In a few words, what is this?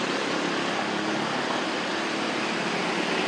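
traffic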